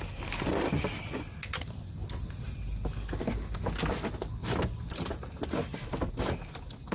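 Irregular metallic clicks, clinks and light knocks of hand tools being worked on a motorcycle, with the sharpest clinks about one and a half seconds in and about five seconds in.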